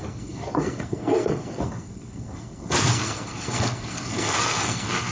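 Rustling and handling of a parcel bag as the next item is taken out: a few soft knocks, then a longer rustle from about halfway in.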